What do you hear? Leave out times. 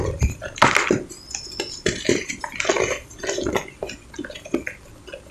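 Hands crumbling and squeezing dry, dusty cement balls and loose cement powder in a bucket.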